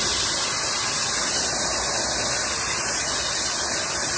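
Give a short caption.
A hand-held nozzle sprays a steady water jet against the aluminium fins of a window air conditioner's condenser coil, hissing evenly as it rinses out dirt and foaming coil cleaner.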